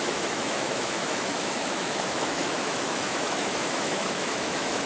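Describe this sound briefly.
River rapids: whitewater rushing over boulders and bedrock close by, a steady, loud rush of water.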